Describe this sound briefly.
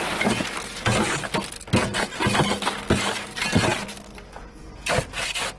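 Concrete mix going into a fence-post hole.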